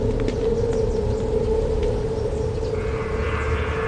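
Outdoor ambience with faint, scattered bird chirps over a steady low hum and a held low note.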